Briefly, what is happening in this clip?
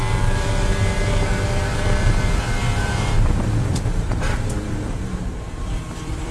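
Spec Miata's four-cylinder engine heard from inside the cabin at high revs.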